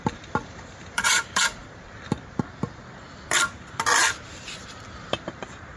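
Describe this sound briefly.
Steel brick trowel knocking bricks into line: light sharp taps, about three at a time in three groups.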